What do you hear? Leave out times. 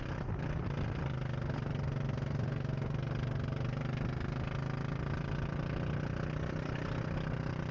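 Go-kart engine running hard on the track, its pitch rising and falling as the throttle opens and closes through the corners.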